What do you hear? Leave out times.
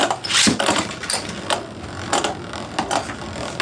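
Beyblade spinning tops in a clear plastic stadium: a single click.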